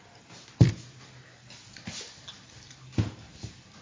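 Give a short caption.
Dining table and plate knocked a few times while someone eats rice with her hand: five short dull knocks.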